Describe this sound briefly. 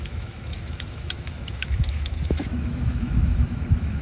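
A couple of sharp clinks of a serving spoon against the metal tray, with faint scraping.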